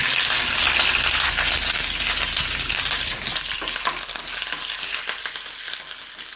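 Curry leaves, dals and dried red chillies sizzling and crackling in hot oil in a small non-stick pan, stirred with a wooden spatula that scrapes and taps the pan. The sizzle grows quieter over the second half.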